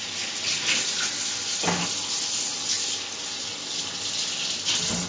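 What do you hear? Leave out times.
Kitchen sink faucet running while hands are washed under it, with a few faint knocks against the sink.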